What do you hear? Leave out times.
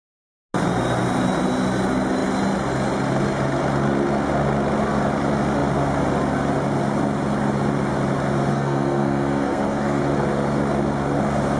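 Agusta A109 twin-turbine air ambulance helicopter running with its rotors turning: a steady rotor beat over a high turbine whine that slowly creeps up in pitch.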